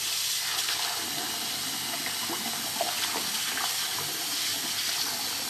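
Kitchen tap running steadily into a pot of oxtail pieces in a sink, water splashing over the meat as it is rinsed by hand.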